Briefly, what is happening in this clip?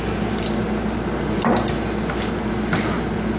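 Wooden spoon stirring kasha and bow-tie pasta in a pan: scattered light clicks and scrapes of the spoon against the pan.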